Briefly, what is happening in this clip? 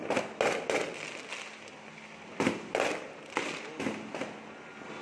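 Fireworks going off.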